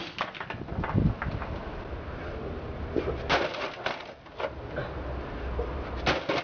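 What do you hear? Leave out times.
An old Gateway 2000 desktop computer's steel case and parts being smashed up, with many irregular, sharp crashing impacts, metal clattering and the cracking and breaking of boards and panels.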